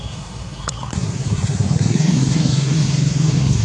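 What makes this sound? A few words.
engine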